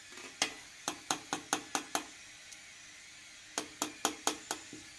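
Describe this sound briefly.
Cooking utensils clinking and scraping against pots and dishes: runs of quick taps and clinks.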